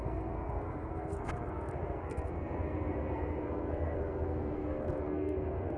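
Motorcycle engine idling close to the microphone: a steady rumble with a fast, even low pulse, and a few light clicks in the first couple of seconds.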